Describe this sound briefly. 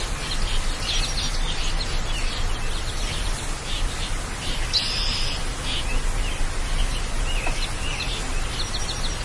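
Countryside ambience: a steady low rumble of background noise, with small birds chirping and giving short trills now and then throughout.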